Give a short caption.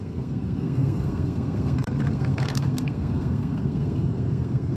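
Steady low rumble of supermarket background noise.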